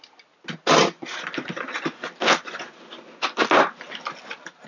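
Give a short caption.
Cardboard shipping box being opened by hand: flaps scraping and paper rustling.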